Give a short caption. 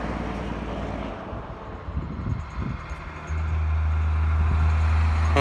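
Semi truck's diesel engine drones as it approaches and passes close, sounding its air horn.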